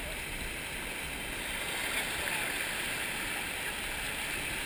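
Steady rush of whitewater river rapids.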